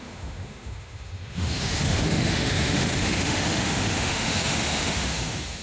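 Small sea waves breaking and washing up on a sandy beach, with wind on the microphone. The wash swells up about one and a half seconds in, fades near the end, and cuts off suddenly just before the end.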